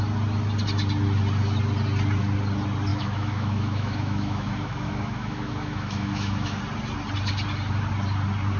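A steady low hum of a running motor, dropping back briefly about halfway through, with faint short high-pitched chirps now and then.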